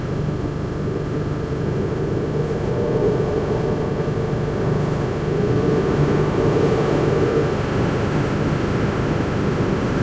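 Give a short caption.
Yamaha MT-07's parallel-twin engine running under the rider on a mountain road.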